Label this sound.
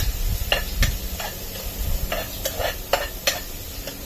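utensils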